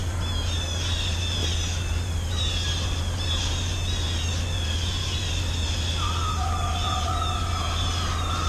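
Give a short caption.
Woodland ambience with small birds chirping in quick, high, repeated notes.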